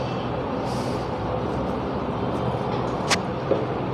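Steady room background noise with a low hum, and one sharp click about three seconds in.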